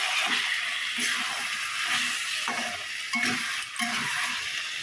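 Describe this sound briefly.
Spinach and vegetable curry bubbling and sizzling at the boil in a stainless steel kadai.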